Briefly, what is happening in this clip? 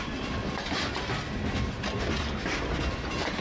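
Freight train cars rolling past: steel wheels clicking over rail joints and a steady rumble.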